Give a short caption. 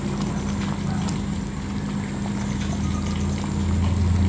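A ladle scooping thick dal from an aluminium kadhai and pouring it into a glass bowl: faint wet sounds and light knocks.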